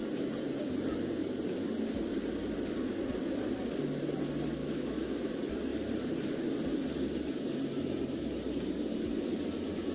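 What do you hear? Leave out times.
Steady rush of creek water pouring over rocks at a waterfall: an unbroken, even noise with no change in level.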